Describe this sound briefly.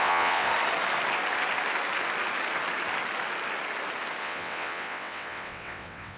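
Large theatre audience applauding, the applause fading away gradually.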